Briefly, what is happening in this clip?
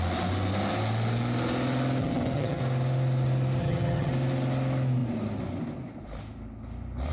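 Mid-1980s Fiat DT tractor's diesel engine working under load while plowing snow, with a loud exhaust note. The revs climb and fall several times.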